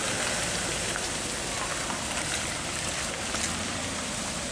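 A small pickup truck's engine running as it drives past close by on a wet, muddy dirt road, over a steady hiss.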